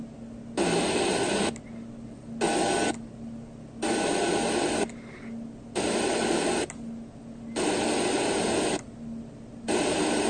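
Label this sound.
radio static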